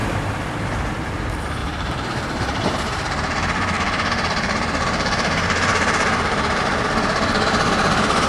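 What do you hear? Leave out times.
Peppercorn A1 Pacific steam locomotive 60163 Tornado and its coaches running through at speed.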